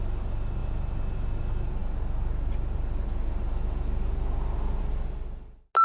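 Car cabin noise while driving: a steady low engine and tyre rumble that fades out about half a second before the end.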